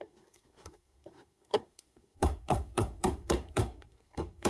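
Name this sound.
knocking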